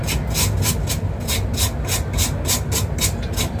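Kitchen knife blade scraping the skin off a lotus root in quick, even strokes, about four a second.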